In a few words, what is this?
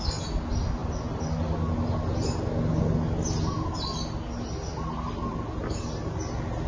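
bird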